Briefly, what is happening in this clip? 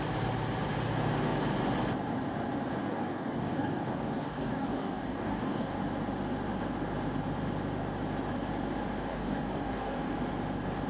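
Diesel train engines running steadily: a Class 222 Meridian diesel multiple unit drawing into the platform beside a standing train.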